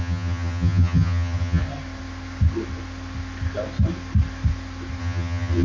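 Steady low electrical hum from the recording setup, broken by about eight dull low thumps at irregular intervals, the loudest just before the end.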